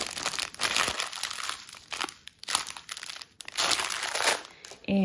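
Clear plastic packaging crinkling as it is handled, in irregular bursts that stop and start over several seconds.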